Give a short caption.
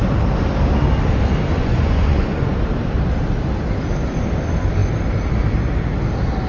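Road traffic noise.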